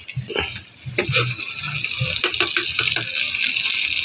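Oil sizzling as a battered vegetable okoy fritter deep-fries in a wok, the hiss growing stronger about a second in. A metal spatula clicks and scrapes against the wok as it works the fritter.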